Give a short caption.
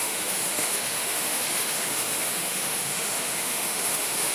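Steady, even rushing noise like heavy rain or rushing water, with a constant high hiss over it.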